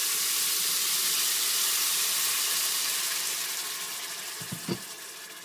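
Blended tomato salsa frying as it pours into a pan of hot oil: a loud, steady hiss and sizzle that slowly dies down. A couple of light knocks come about four and a half seconds in.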